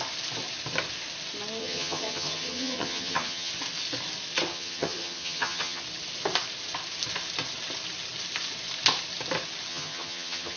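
Sliced onions and carrots sizzling in a frying pan while a spatula stirs them, with irregular clicks and scrapes as it knocks against the pan; the loudest knock comes about nine seconds in.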